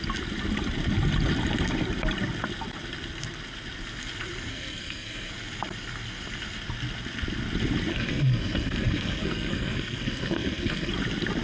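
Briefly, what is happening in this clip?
Underwater sound heard through a camera housing: a scuba diver's exhaled bubbles rumbling and gurgling in slow swells, with scattered sharp clicks.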